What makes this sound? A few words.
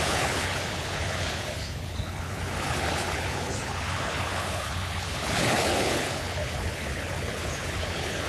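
sea waves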